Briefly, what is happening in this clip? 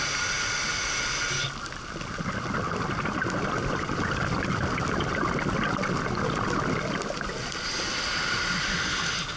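Scuba diver breathing through a regulator underwater.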